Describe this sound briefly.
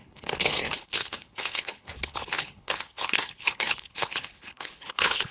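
Hands working thick pink slime: a dense crackling, tearing sound.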